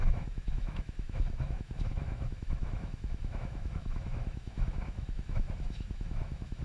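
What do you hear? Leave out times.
Footsteps of a person walking up a dirt woodland path and earth steps.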